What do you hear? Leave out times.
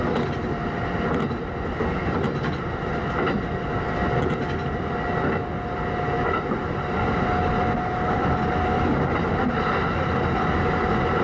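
Running sound from aboard a Kintetsu 1201 series electric train: steady rolling noise under a held tone.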